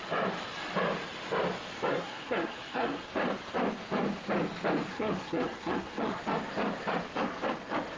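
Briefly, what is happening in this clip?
Steam locomotive, the GWR Castle-class 4-6-0 Nunney Castle, sounds a short whistle and pulls away.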